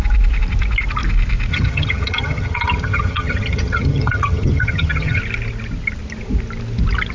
Suezkade, Den Haag - hydrophone rec in the corner next to the footbridge
Mic/Recorder: Aquarian H2A / Fostex FR-2LE
The Hague, The Netherlands